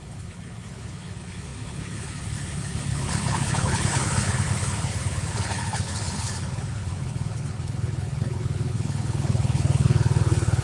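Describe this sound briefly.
Steady low rumble of motor traffic, with faint voices in the background.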